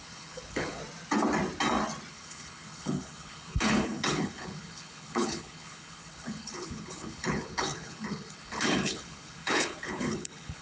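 A utensil stirring and scraping in a pan in irregular strokes, over a faint steady sizzle of food frying.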